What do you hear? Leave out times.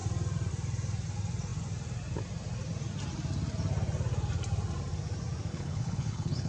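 Motorbikes and other road traffic going past, a steady low rumble that swells and fades several times as vehicles pass one after another.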